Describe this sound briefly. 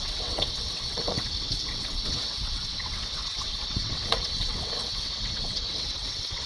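Potatoes deep-frying in hot fat in a plow-disc cooker: a steady sizzle with scattered crackles and pops from the bubbling oil.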